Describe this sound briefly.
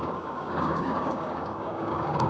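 Motorised rubber-sheeting roller mill running steadily as slabs of coagulated latex are fed through its rollers to be pressed into thin sheets.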